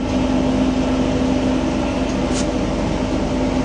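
Steady mechanical hum of a running appliance in a small room, holding one low tone throughout, with a faint click about two and a half seconds in.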